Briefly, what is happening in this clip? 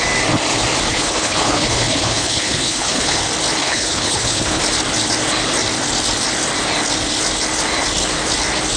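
Festool random-orbital sander running steadily with a coarse 60-grit disc against the kayak's epoxy-coated fibreglass, together with the steady hum of its dust extractor.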